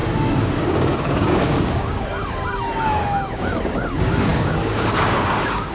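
A siren on a police car yelping in a fast up-and-down cycle, about three times a second, starting about two seconds in, over a low rumble of vehicles.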